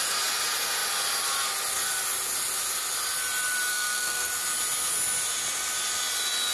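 Circular saw running and cutting through a pressure-treated 2x4, a steady whining saw noise.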